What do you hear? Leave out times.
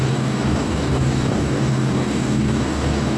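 A 52-foot shrimp boat's engine runs steadily under way at speed, a loud, even low drone, over the rush of wind and churning wake.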